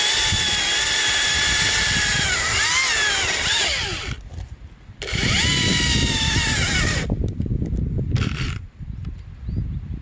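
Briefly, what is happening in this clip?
Husqvarna battery-powered top-handle chainsaw running and cutting ash logs: a high electric whine that sags in pitch as the chain bites into the wood, in three runs separated by two short pauses.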